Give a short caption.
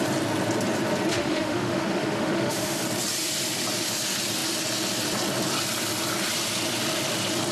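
Whole sea bass sizzling steadily in oil in an iron wok, pan-frying over medium heat, with a steady hum underneath.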